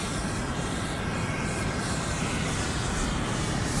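White Ultralux Breslauer Feuer magnesium ground flare (Bengal fire) burning with a steady, even hiss.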